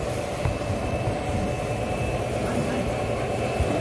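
Three-rail O-gauge model train rolling past, a steady rumble of metal wheels on the rails.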